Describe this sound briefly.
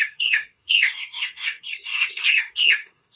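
A flock of month-old Brahma chicks peeping.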